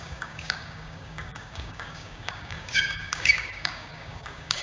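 Table tennis rally: the celluloid ball clicks off the players' rubber bats and the table every fraction of a second. Sneakers squeak briefly on the court floor about three seconds in.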